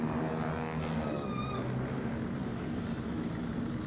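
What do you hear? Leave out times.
Street traffic: a motor vehicle's engine running close by.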